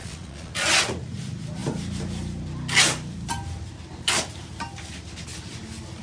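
Scraping strokes on a hard surface, each a short rasp lasting about a third of a second. There are three of them, irregularly spaced about one to two seconds apart, over a low steady hum.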